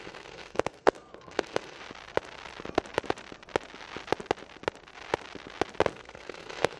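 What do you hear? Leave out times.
Fireworks display.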